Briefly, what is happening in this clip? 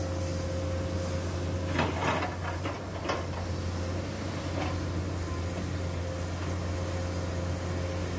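Diesel engine of a Komatsu PC200 excavator running steadily under working load, a deep drone with a steady higher whine over it, while the long-reach arm digs.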